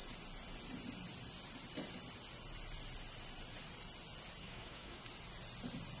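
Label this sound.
electrical hiss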